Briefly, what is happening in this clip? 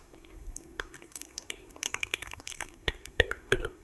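Close-miked ASMR mouth sounds.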